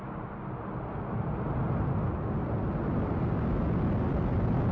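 Falcon 9 first stage's nine Merlin 1D rocket engines at liftoff: a dense, rumbling rush of rocket exhaust that grows steadily louder as the vehicle climbs.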